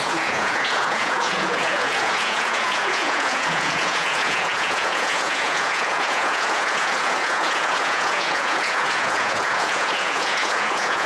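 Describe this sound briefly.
Audience applauding.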